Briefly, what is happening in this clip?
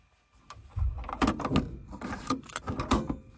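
Plastic clicks, knocks and rattles of a cassette being ejected from a Denon DR-M10 cassette deck and handled.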